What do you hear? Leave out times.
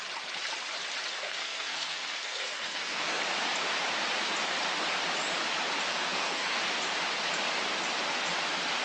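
A stream running over rocks.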